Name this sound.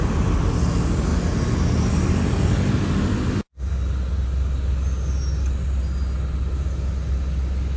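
truck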